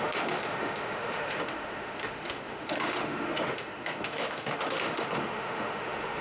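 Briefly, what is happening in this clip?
Irregular light clicks and taps over a faint steady hiss, the handling noise of someone moving a handheld camera around a trailer's interior.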